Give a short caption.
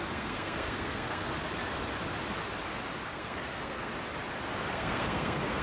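Ocean surf washing against a sea wall, with wind.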